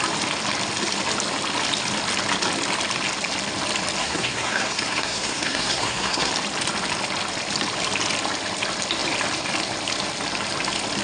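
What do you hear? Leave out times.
Coconut-milk sauce of a chicken Bicol Express simmering in a pan, bubbling steadily with many small pops. It is being boiled down until about half the liquid is left.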